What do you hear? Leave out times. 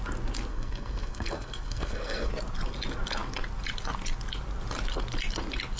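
A person eating whole crayfish close to the microphone: shells cracking and crunching between the fingers and teeth.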